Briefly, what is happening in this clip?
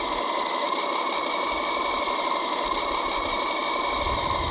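Diesel engine sound from an RC scale Kirovets K-700 tractor.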